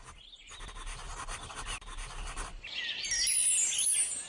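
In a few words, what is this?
pencil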